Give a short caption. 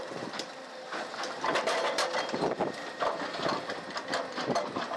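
Rock cracking, crashing and grinding as a Volvo tracked excavator's bucket pries stone loose and shoves a large boulder over rubble.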